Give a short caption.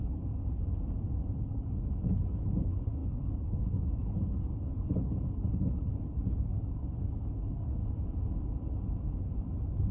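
Small route bus running, heard from inside the cabin: a steady low rumble of engine and road noise with a faint constant whine and a few light knocks.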